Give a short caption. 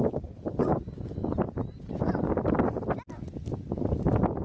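Footsteps crunching on gravel and loose stones, with irregular crackling steps and low wind buffeting on the microphone.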